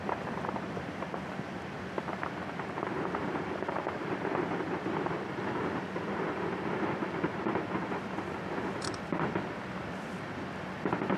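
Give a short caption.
A distant professional fireworks display: aerial shells bursting with irregular sharp bangs, several in quick succession at times, over continuous crackling from the bursts. The bangs echo off the surrounding buildings.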